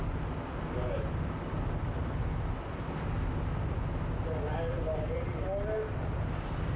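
Steady low rumble of a fire apparatus engine running at the fireground, with faint voices about a second in and again from about four and a half to five and a half seconds in.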